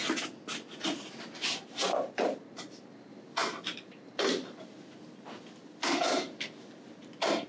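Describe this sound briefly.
Irregular sharp clicks and knocks of metal parts and tools being handled on a workbench as pressure gauges are picked up and threaded into a sprinkler alarm valve's trim.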